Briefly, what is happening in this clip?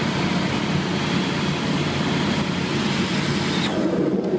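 Light aircraft's engine and propeller droning steadily in the cockpit.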